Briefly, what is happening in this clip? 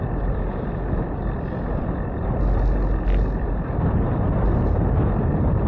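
Wind buffeting the microphone of a handlebar-mounted camera on a moving bicycle, a steady low rumbling rush.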